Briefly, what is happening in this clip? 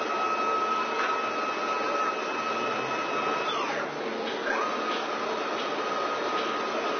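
Automated engine-line machinery running with a steady, high electric-motor whine over a background factory hiss.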